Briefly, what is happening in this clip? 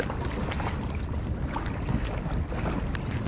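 Choppy bay water lapping and splashing close to the microphone, with wind rumbling on the microphone.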